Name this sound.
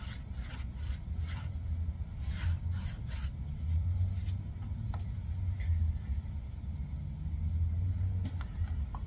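hand tools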